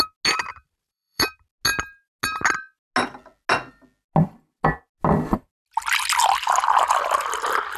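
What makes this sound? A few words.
tea pouring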